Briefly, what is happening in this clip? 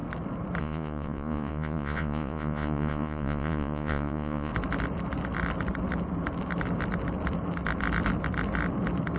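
Bicycle riding along a paved road.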